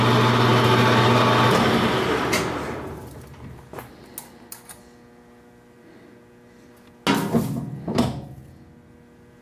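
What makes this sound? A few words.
metal lathe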